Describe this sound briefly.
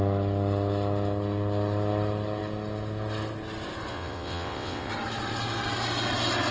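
Crop-dusting airplane's engine and propeller flying low overhead.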